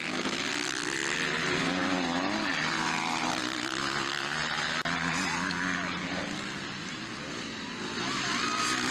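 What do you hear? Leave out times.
Several motocross bike engines revving up and down as the bikes race past, the pitch rising and falling with throttle and gear changes.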